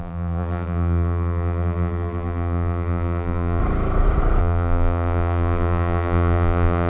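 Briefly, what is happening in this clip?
Motorcycle engine accelerating.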